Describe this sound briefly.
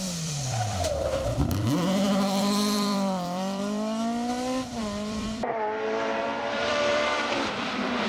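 Rally cars driven flat out on a stage, one after another: each engine revs high, its pitch climbing through the gears and dropping at every shift or lift-off.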